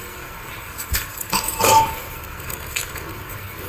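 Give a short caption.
Scattered light clicks and clinks of a small used chainsaw being handled.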